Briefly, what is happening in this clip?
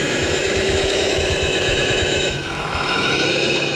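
Radio-controlled scale model truck running, its sound unit playing a steady diesel truck engine.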